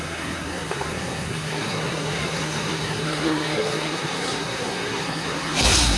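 Steady low machine hum with a faint background hiss, like a building's ventilation plant, broken about five and a half seconds in by one loud thump.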